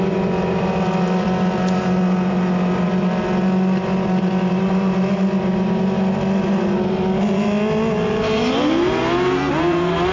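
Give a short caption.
Dwarf car's motorcycle engine heard from inside the car.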